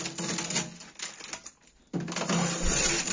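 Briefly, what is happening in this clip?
Masking tape being peeled off a surface with a dense crackling rasp, in two long pulls.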